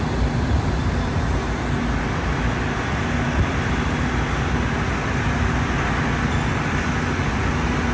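Steady machine-shop noise: a constant hum and rush of running machinery, with a faint tone that comes and goes.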